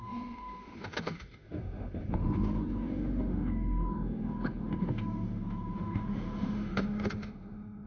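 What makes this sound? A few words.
car engine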